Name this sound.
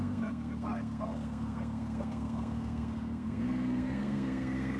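snowmobile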